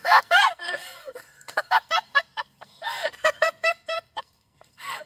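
A girl laughing hard: breathy gasps between runs of quick ha-ha pulses, about five a second.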